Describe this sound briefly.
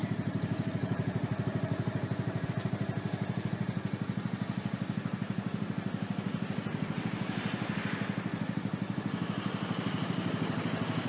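Honda Forza X big scooter's single-cylinder four-stroke engine idling steadily through an aftermarket exhaust, at about 2,000 rpm.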